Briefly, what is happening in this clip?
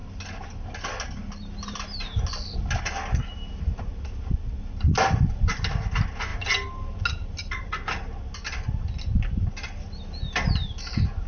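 Irregular metallic clicks, knocks and creaks as a steel bar is twisted cold in a bench vise with a Stilson pipe wrench.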